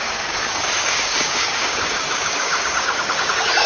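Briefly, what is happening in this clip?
Shallow rocky stream running steadily over stones.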